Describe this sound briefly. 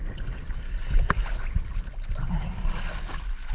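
Choppy lake water sloshing and splashing around a diver's mask-mounted camera at the surface, with a steady low rumble and irregular sharp splashes.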